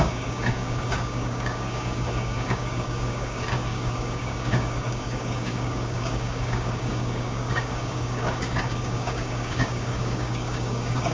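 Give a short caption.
KitchenAid stand mixer running a pasta cutter attachment as a sheet of dough is cut into noodles.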